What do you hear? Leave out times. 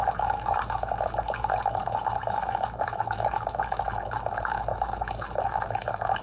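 Mainstays single-serve coffee maker dispensing very hot water into a mug on a water-only brew cycle.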